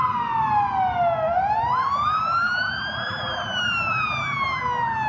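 Police vehicle siren on a slow wail: the pitch falls, climbs back up over about two seconds, then falls again. Through the middle a second siren runs underneath with a quicker repeating rise.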